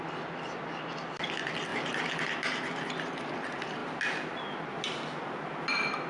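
Kitchen utensils clicking and clinking against bowls and dishes: about a second in, a patch of light scraping and quick clicks, then three separate clinks, the last one ringing briefly.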